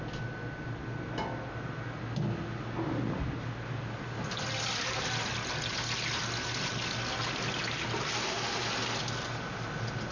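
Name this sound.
pouring water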